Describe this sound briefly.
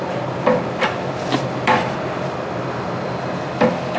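Hand-pumped hydraulic shop press working a large bronze bushing out of its bearing carrier.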